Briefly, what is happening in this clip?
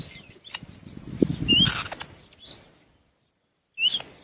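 Outdoor bird ambience.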